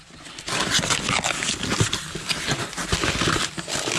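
A cardboard parts box being opened and rummaged through: irregular knocks and taps of cardboard flaps and small boxes, with rustling of plastic packaging.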